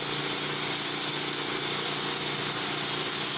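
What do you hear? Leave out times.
Logmaster LM1 portable bandsaw mill running under load, its small engine droning steadily while the band blade cuts lengthwise through a pine log with a continuous hiss.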